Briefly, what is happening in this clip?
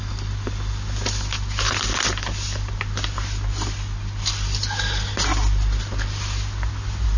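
Plastic pond liner crinkling and rustling in short bouts as it is handled, with the crackle of a repair patch's backing being peeled off.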